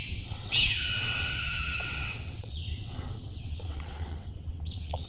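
A hawk calling twice from the treetops, a harsh drawn-out scream about half a second in and again near the end, over a faint steady hum of insects.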